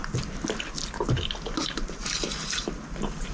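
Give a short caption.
A person eating rice with a steel spoon from a steel plate: the spoon clinks and scrapes on the plate, with chewing between.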